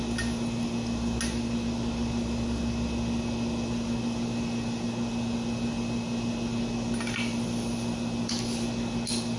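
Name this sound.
wrench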